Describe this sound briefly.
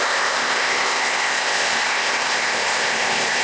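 Freshly rebuilt Saturn S-Series 1.9 L DOHC four-cylinder just started and running its break-in idle.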